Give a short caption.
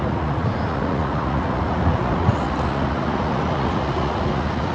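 Steady outdoor background noise: a low rumble with a hiss over it.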